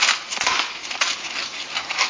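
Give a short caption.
African grey parrot chewing and tearing at a hanging cardboard and palm-leaf foraging toy.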